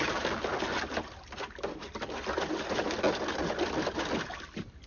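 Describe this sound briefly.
Jack Russell terrier digging at the water with its front paws in a shallow plastic kiddie pool, splashing it about. The splashing comes in three bouts.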